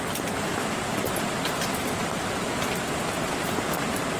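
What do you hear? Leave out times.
Steady rain falling.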